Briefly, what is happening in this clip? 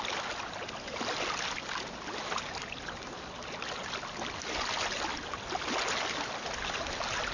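Rushing, splashing river water and wind noise.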